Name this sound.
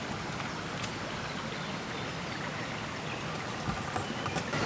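outdoor ambience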